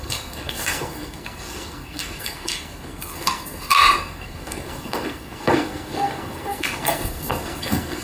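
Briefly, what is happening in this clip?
Close-up eating sounds: chewing and lip-smacking, with scattered light clicks of dishes and cutlery on the table.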